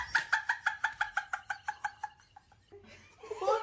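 Women laughing hard: a rapid string of high-pitched "ha-ha" bursts, about five or six a second, that trails off after about two seconds, with the laughter picking up again near the end.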